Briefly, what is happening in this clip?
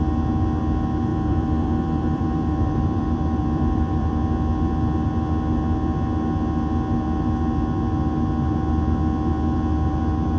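Boeing 737-700 cabin noise: its CFM56-7B jet engines and airflow give a loud, steady drone with a low rumble and several held whining tones, unchanging throughout.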